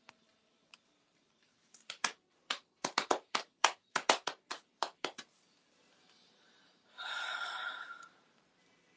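One person clapping by hand, about fifteen sharp claps over three and a half seconds. Near the end comes a short breathy sound lasting about a second.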